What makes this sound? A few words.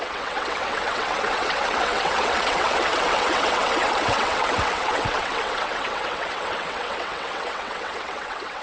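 running water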